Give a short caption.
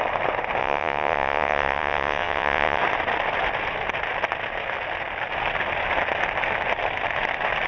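Fireworks stock burning in a stand fire, crackling and popping as a dense, steady rattle of many small firecracker pops with no break.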